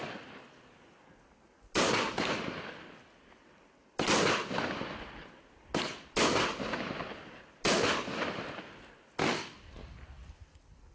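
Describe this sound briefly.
A 19-shot, 30 mm firework barrage cake (Riakeo Vortex 7) firing.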